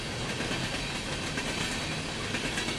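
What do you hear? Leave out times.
Coal hopper cars of a fast-moving freight train rolling past: a steady rumble with the wheels clicking over the rail joints in a repeating clickety-clack.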